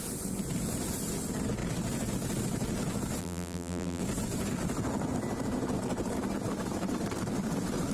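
Automatic car wash's rotating brush whirring over the car, a loud steady rush heard from inside the cabin, growing a little louder about one and a half seconds in.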